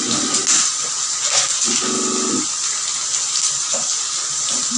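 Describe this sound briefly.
Pork sizzling on a tabletop Korean BBQ grill, a steady hiss, with a couple of sharp clinks of utensils on plates and dishes.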